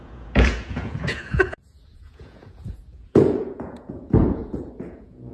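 Sharp thumps and knocks, like impacts on a hard floor, in two groups with a short quiet gap between them. A pitched, sustained tone swells in near the end.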